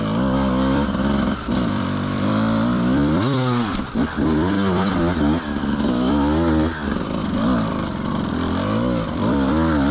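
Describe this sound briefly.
Beta 200 RR two-stroke enduro motorcycle engine being ridden hard off-road, its revs rising and falling over and over as the throttle is worked.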